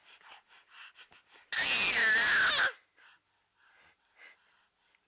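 An infant's excited scream about two seconds in: one very loud, wavering, high-pitched cry lasting about a second, near the top of the recording's range. Before it come quick, breathy excited huffs, and after it only faint breathing.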